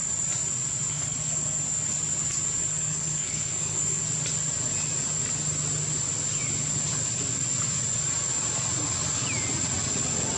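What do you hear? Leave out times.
Insects droning steadily at one high pitch over a low, even rumble, with a few brief high chirps now and then.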